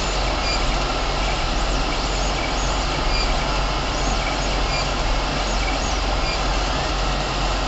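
Creality Ender 3 3D printer at work: a steady fan whir with a low hum underneath, and short high stepper-motor tones coming and going as the print head moves along the wall of the print.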